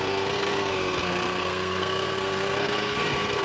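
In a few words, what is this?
motorcycle engine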